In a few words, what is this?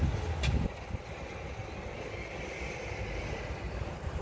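vehicle engine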